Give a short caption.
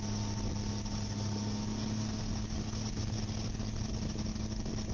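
Mercury outboard motor running steadily at speed, towing a rider on a rope behind the boat; a constant, unbroken hum.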